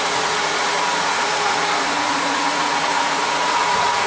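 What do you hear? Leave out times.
DABA 320-B automatic folding and slitting machine running at speed: a steady whirring hiss with a held whine.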